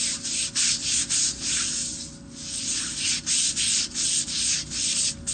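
A hand-held abrasive pad scrubbed back and forth over wet concrete, about three rasping strokes a second, with a short pause near the middle; the rubbing smooths the slab's surface.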